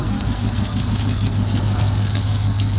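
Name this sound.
draining water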